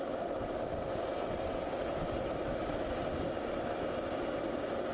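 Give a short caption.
Steel ball-bearing wheels of a rolimã gravity cart rolling fast down an asphalt road, a loud, steady rolling noise.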